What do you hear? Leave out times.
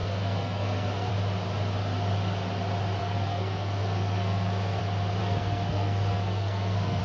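KONE MiniSpace traction elevator car riding with a steady low hum and, for the first part, a faint high whine. Two brief thumps come through.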